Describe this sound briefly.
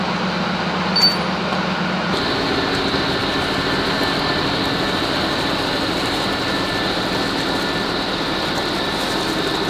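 Heavy military vehicle diesel engines running steadily.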